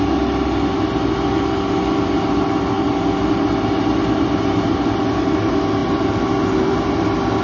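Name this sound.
metal baler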